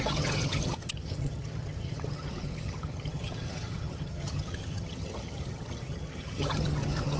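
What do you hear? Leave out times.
Water splashing and trickling around a small wooden boat in a lotus lake, with scattered light knocks and a steady low rumble underneath.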